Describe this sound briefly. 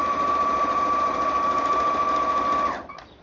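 Elna 560 sewing machine stitching fast.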